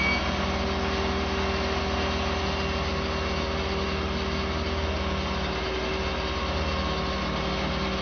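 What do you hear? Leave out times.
Flatbed tow truck's engine running steadily to drive the hydraulics while the tilted deck is brought level.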